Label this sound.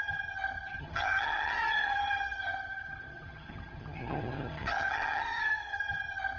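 rooster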